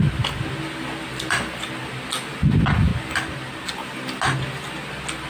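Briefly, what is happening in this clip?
A metal fork clicking sharply against a frying pan as it works through a pan of instant stir-fry noodles, about four separate clicks, with a few low, muffled thumps in between.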